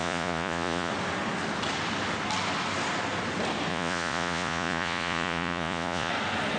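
Steady rushing noise of an indoor ice rink during a hockey game, with a few faint clacks of sticks or puck and players' voices mixed in.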